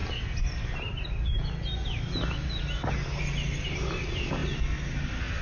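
Small birds chirping and singing, many short quick notes overlapping, over a steady low rumble, with a few soft footsteps.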